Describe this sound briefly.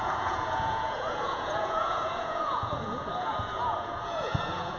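Volleyball rally sounds in a large gym.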